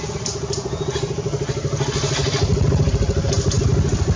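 A small engine running with a fast, even pulse, growing louder about two and a half seconds in.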